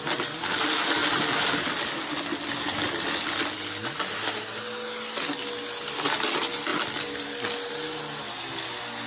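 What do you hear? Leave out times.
Upright vacuum cleaner running on carpet, its motor hum wavering in pitch as it is pushed back and forth.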